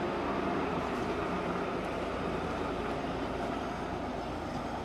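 1947 Bern standard tram (car 107, series 101–115) rolling past close by: steady running noise of its steel wheels on the street rails and its running gear.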